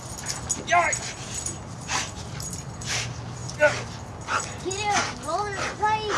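A dog whimpering with short yips: a few scattered calls, then a quick run of about five about four and a half seconds in.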